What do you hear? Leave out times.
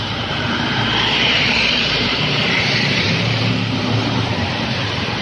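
Road traffic passing close by.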